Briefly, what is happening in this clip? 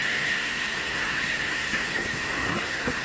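Steady outdoor background noise.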